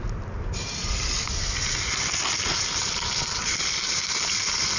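Raw hamburger patty laid in a hot stainless steel pan, sizzling steadily as it starts to fry; the sizzle starts suddenly just under a second in.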